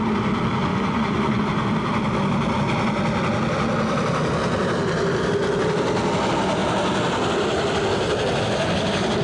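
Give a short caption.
Steam logging locomotive working hard up a steep grade with a train.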